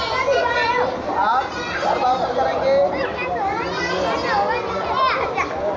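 A group of children talking and calling out over one another, a steady babble of young voices.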